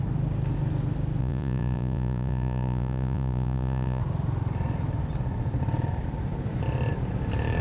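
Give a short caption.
Motorcycle engine running steadily while riding through dense street traffic.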